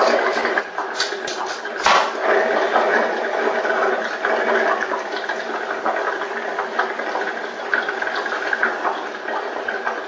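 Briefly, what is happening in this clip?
Hydrogen from caustic soda reacting with aluminium foil in water, bubbling steadily through soapy water into foam, with several sharp clicks along the way.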